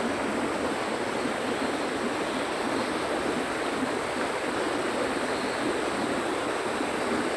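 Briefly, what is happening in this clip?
Steady, even rush of flowing river water, with a thin high steady drone above it.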